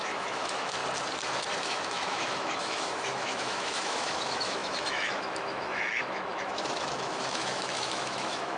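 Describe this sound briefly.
Mallard ducks quacking.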